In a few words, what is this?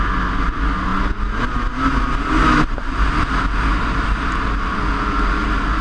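snowmobile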